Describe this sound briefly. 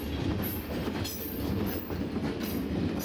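Freight train wagons rolling past, wheels clattering over the rail joints with occasional wheel squeal.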